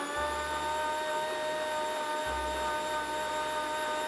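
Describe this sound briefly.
Electric countertop blender running continuously, blending oats and peanut butter with milk into a thick drink.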